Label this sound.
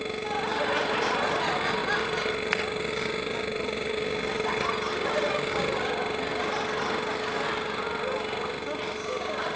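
burp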